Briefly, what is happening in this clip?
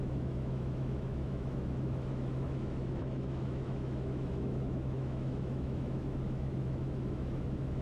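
Twin MAN V8 1200 hp marine diesel engines driving Marine Jet Power 350X waterjets at high speed: a loud, steady drone at one unchanging pitch, with the rush of the churning wake over it.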